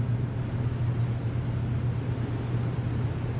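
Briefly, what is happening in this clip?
Steady low rumble under an even wash of noise: wind and distant ocean surf breaking on a rocky shore.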